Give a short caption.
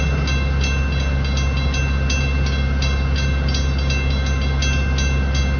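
Grade-crossing bell ringing with rapid, even strokes, over the steady low rumble of a diesel locomotive at the crossing.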